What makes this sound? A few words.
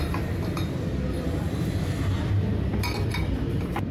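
metal pipe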